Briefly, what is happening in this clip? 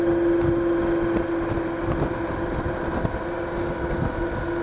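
Cruiser motorcycle's engine running at a steady cruising speed, with rumbling road and wind noise.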